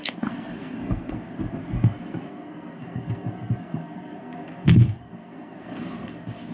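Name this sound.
desoldering pump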